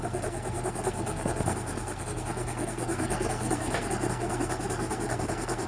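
Green coloured pencil scratching softly on drawing-pad paper, colouring in with light, small circular strokes.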